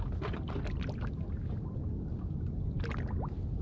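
Water lapping and knocking against the hull of a small open skiff, over a steady low rumble, with scattered small clicks.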